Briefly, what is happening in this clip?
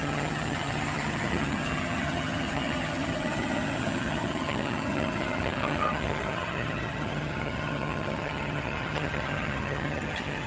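Komatsu PC75UU mini excavator's diesel engine running steadily as the machine works.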